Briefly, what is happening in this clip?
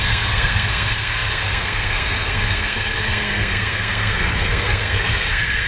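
Formula Yas 3000 single-seater race car running on track over a heavy, steady low rumble.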